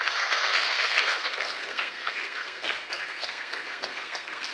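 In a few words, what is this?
applause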